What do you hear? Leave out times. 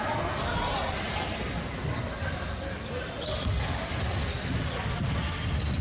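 A basketball bouncing on a hardwood court, with chatter from spectators and players echoing in a large gym.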